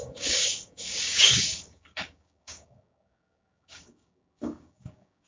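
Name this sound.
chalkboard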